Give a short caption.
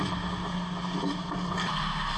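Ice hockey game sounds at the rink: skates scraping the ice and a few sharp clacks of stick and puck.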